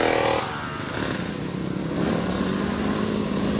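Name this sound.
dirt bike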